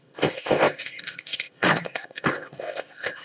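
Cardboard shipping case of trading-card boxes being handled and pulled open by hand: irregular knocks, scrapes and rustles of cardboard, the loudest about one and a half seconds in.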